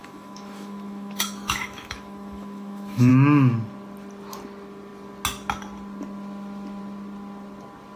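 A metal spoon clinks and scrapes against a bowl several times during eating. About three seconds in there is a short, loud hummed "mmm" that rises and falls in pitch, over a steady low electrical hum.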